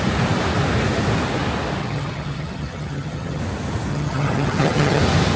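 Ocean surf: waves breaking and washing ashore in a continuous rush, swelling once near the start and again near the end.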